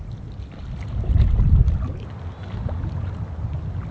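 Wind buffeting the microphone in gusts, a low rumble that swells about one and a half seconds in, with faint small ticks of lake water lapping.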